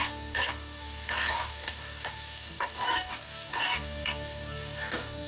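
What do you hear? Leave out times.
Chopped onions and pandan leaves sizzling in hot fat in a metal wok.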